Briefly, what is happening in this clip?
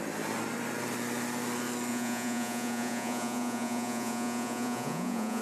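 Husqvarna 580BTS backpack leaf blower's two-stroke engine running at full throttle with a steady, high, even drone and rushing air.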